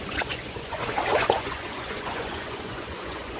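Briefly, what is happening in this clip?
Water splashing and sloshing in shallow water.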